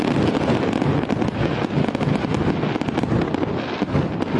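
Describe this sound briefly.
Fireworks display.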